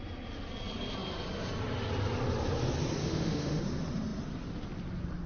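Airplane engine noise: a steady rushing drone with a low rumble that swells to its loudest about halfway through and then eases a little.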